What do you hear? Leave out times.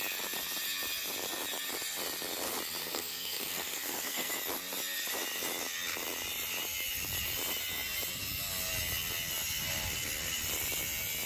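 A few knocks as paving stones are handled and set in place.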